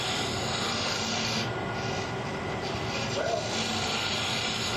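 Wood lathe running while a carbide-insert turning tool hollows a kiln-dried maple goblet: a steady, dense hiss of cutting over a low hum, the hiss swelling and easing as the cut changes.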